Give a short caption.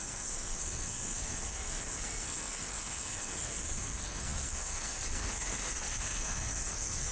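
A steady, high-pitched chorus of summer insects droning without a break.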